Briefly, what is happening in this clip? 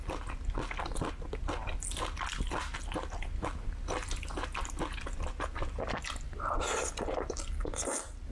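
Close-miked chewing of mianpi (wide cold wheat noodles) mixed with cucumber and carrot strips: a dense, continuous run of quick wet mouth clicks and smacks.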